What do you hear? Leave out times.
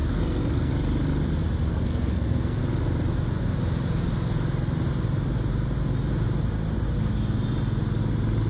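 Royal Enfield Classic 350's single-cylinder engine running steadily while the motorcycle is ridden, with wind and road noise.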